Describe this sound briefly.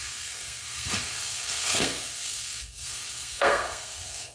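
Aerosol oven cleaner hissing out of the can in long sprays onto a greasy V8 engine.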